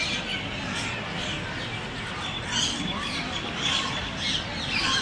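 Many birds chirping and calling at once in a busy, continuous chorus of short high calls.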